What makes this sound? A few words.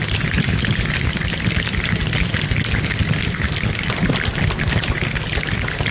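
applause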